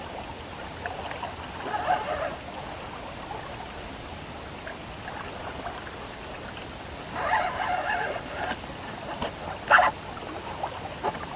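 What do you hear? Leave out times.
Water splashing and lapping against a small pontoon boat in irregular bursts, with a few sharp knocks.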